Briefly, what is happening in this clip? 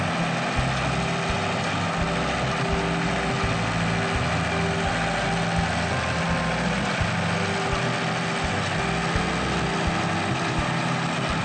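Diesel tractor engine running steadily under load as it pulls a small square baler through hay, with the baler's pick-up and plunger mechanism working.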